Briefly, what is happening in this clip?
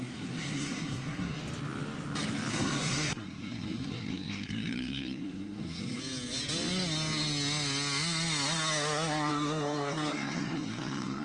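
Enduro dirt bike engines revving up and down as the bikes ride past on a dirt course, the pitch rising and falling with throttle and gear changes.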